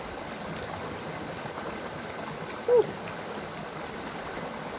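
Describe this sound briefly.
Mountain stream running steadily.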